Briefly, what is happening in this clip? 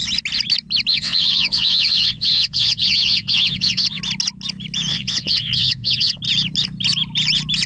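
White-throated kingfisher nestlings begging for food: a dense, continuous run of rapid, high-pitched chirps.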